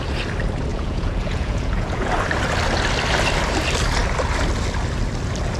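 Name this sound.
wind and surf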